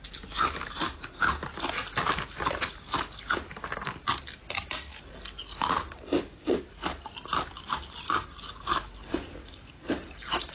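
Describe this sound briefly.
A person biting off and chewing pieces of a slab of hard ice: a steady run of sharp cracks and crunches, with louder bites now and then.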